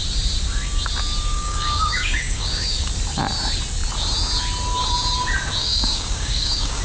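Cicadas calling over a steady high drone, one pulsing about one and a half times a second before running into a continuous buzz near the end, with a few short bird whistles.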